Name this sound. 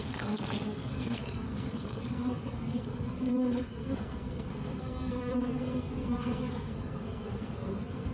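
honeybees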